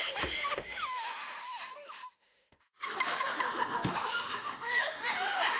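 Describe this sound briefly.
A man laughing hard.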